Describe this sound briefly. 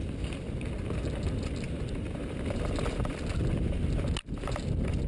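Wind buffeting the camera microphone on a mountain bike descending singletrack, mixed with knobby tyres rolling over dry fallen leaves and the bike rattling over bumps, with scattered sharp clicks.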